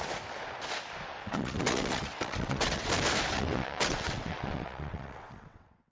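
Fireworks exploding in rapid succession: many sharp bangs and cracks over a continuous rumble, dying away near the end.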